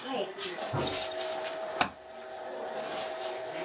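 Voices talking in the background, with a single sharp knock a little past the middle and a faint steady hum under it.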